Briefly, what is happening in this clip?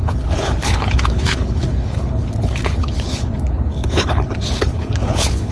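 Young American Pit Bull Terrier mouthing and nibbling at a hand while being petted, with irregular short scrapes, snuffles and rustles throughout.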